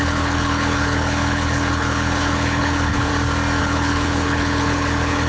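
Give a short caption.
A motor running steadily at an unchanging speed.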